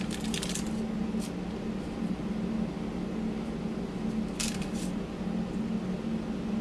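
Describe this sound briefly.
Hands handling small polymer clay pieces on a sheet of thin paper.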